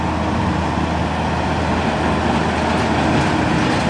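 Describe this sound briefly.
Fendt 818 tractor running under load while pulling a Claas Quadrant 2200 large square baler that is pressing hay, with the baler's mechanism clattering in a rapid rhythm.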